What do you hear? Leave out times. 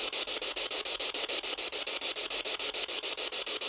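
Steady, loud hiss of static-like noise.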